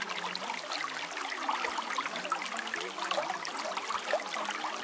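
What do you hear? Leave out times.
Running water trickling steadily, a constant wash full of small splashes, with no bass beneath it.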